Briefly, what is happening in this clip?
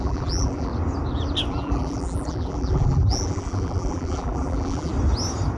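Birds chirping over a soft background hiss.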